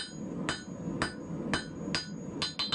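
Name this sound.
hammer on anvil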